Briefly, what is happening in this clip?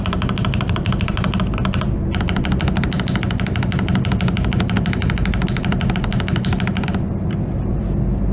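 Typing on an Obliterated75 SE mechanical keyboard with lubed Alpaca linear switches on an FR4 plate and GMK Hyperfuse keycaps: a rapid run of keystroke clacks broken by a few short pauses.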